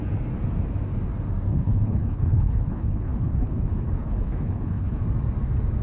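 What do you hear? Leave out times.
Steady road and engine rumble heard from inside a moving car's cabin on a highway, mostly deep, with no distinct events.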